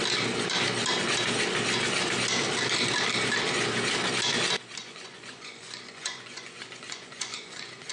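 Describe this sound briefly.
Wire whisk stirring thick gram-flour batter in a stainless steel bowl, its wires clicking and scraping against the steel again and again, over a steady low hum.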